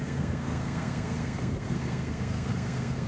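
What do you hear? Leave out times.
Engines of a group of cruiser motorcycles running steadily, heard from one of the bikes riding in the column.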